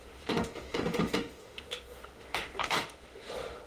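Small hard objects clicking and clinking, like grooming tools and containers handled on a bathroom counter: a cluster of sharp clicks in the first second and a half, and two more near three seconds in.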